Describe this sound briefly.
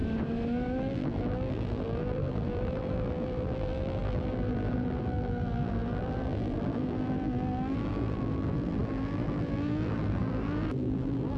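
Motorcycle engines running and revving, the engine pitch climbing and dropping again and again, over a steady rushing noise.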